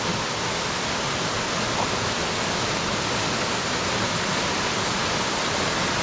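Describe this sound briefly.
Blue Basin Waterfall pouring into its pool.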